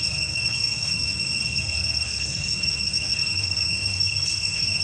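Steady, high-pitched insect chorus droning at several pitches at once, with a low rumble underneath and a single faint click about four and a half seconds in.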